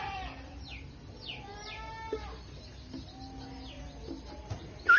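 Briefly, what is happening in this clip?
Twelve-day-old starling chicks calling.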